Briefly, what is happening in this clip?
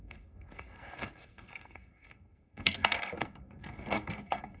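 LEGO plastic bricks being handled and pressed together: scattered small clicks and rattles.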